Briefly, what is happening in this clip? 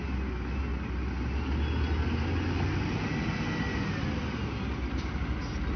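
Heavy wheel loader's diesel engine running under load as it lifts a bucket of gravel over a dump truck bed.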